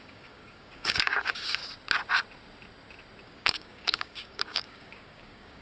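Crackling, scraping and clicking as a baby clambers over the padded fabric top rail and plastic corner cap of a mesh travel cot. The noises come in two bursts of short clicks, the first about a second in and the second, sharper, about three and a half seconds in.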